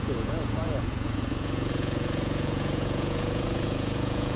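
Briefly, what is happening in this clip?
KTM 450 EXC dirt bike's single-cylinder four-stroke engine running steadily while cruising, with road and wind noise.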